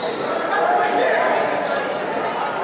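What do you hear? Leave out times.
Basketball game in a large, echoing gym: a ball bouncing on the hardwood court in short sharp knocks, over constant voices shouting and talking in the hall.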